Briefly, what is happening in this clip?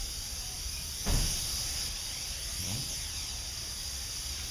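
Airless paint sprayer spraying through a Graco Contractor II gun with a 515 RAC reversible tip: a steady hiss of paint being atomised, with a low rumble underneath.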